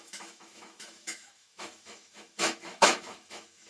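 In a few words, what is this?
kitchen utensils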